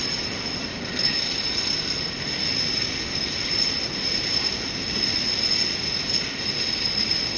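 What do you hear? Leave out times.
Long chains of dominoes toppling one after another in a steady, rapid clatter as the domino binary adder runs.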